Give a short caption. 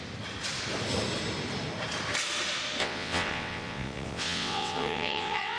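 Inline hockey play: a string of sharp, irregular knocks from sticks, puck and boards over the steady rumble of skate wheels on the rink floor.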